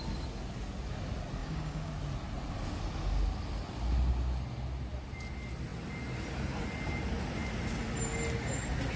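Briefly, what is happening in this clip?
Road traffic on a city street.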